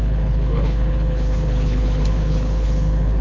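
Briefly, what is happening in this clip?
New Holland Kobelco E 50.2 mini excavator's diesel engine running steadily as the bucket digs silt out of a drainage ditch.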